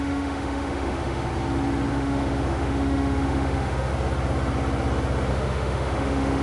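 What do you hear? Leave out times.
Next-gen Ford Ranger Raptor's 3.0-litre twin-turbo V6 running at low speed as the truck drives slowly in. It is a steady engine drone that grows gradually louder as the truck comes closer.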